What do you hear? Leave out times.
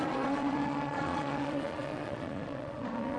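Two drift cars running in tandem, their engines revving hard with the pitch rising and falling as they slide, over loud tire squeal.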